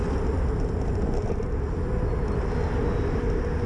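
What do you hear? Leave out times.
E-bike's electric motor whining steadily, its pitch drifting slightly as the speed changes, over heavy wind rumble on the microphone.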